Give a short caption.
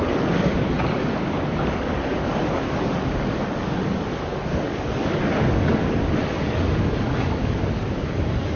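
Sea surf breaking and washing among boulders on a rocky shore.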